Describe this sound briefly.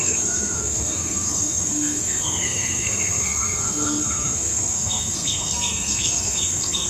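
Steady, high-pitched insect drone.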